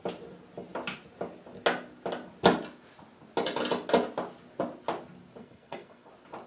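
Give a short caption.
Hand screwdriver tightening the screws of a stainless steel recessed toilet paper holder: a long run of small metal clicks and scrapes as the screws draw the holder and its rear bracket tight against the wall.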